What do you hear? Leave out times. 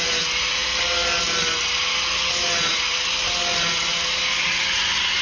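Electric power sander grinding cured epoxy squeeze-out off the inside of a catamaran canoe hull.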